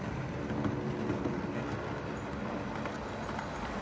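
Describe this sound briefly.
Model freight train rolling past on a curve of track.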